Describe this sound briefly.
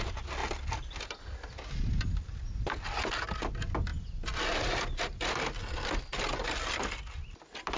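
Old roof tiles being handled and laid over gaps in a roof, clattering and scraping in an irregular string of sharp knocks.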